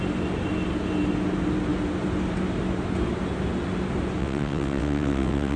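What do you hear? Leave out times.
Steady background machine hum: a constant low drone under an even rushing noise, unchanging throughout.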